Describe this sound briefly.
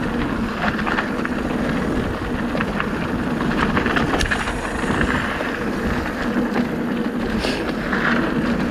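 Electric mountain bike rolling fast down a dirt and gravel trail: wind buffeting the microphone over steady tyre noise on the loose surface, with frequent small clicks and rattles from the bike over bumps.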